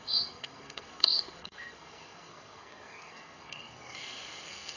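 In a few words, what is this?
bird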